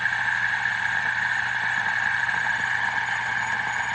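Oval fidget spinner spinning fast on its bearing, giving a steady whirring hiss with a constant hum beneath.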